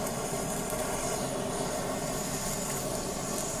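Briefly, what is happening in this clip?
Handheld butane torch burning steadily as it sears the raw beef slices on top of a sushi roll.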